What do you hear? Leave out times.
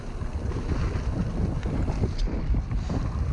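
Mountain bike rolling down a rocky gravel trail, with wind buffeting the camera's microphone as a heavy low rumble. Frequent short clicks and knocks come from the bike jolting over rocks.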